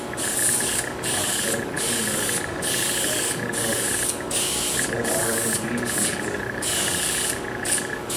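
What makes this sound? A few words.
aerosol sprayer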